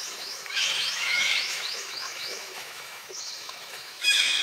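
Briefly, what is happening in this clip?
Birds calling.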